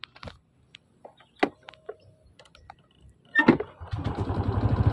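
Scattered faint clicks, then a sharp knock about three and a half seconds in, followed by a vehicle engine starting up and running, growing steadily louder near the end.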